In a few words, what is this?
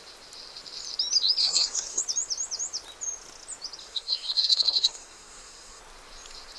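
kestrel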